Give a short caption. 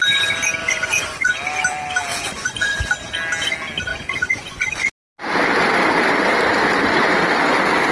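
A small mountain stream running over rock, a steady rush of water.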